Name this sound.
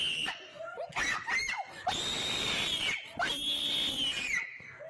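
scream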